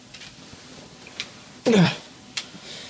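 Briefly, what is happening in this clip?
A person's voice making short non-word sounds: a brief breathy burst.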